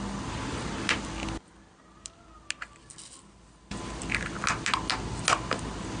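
Sharp plastic clicks and taps of a small screw-top glitter jar being handled, opened and tapped over a tray: one click about half a second in, a near-silent gap in the middle, then a quick cluster of clicks in the second half.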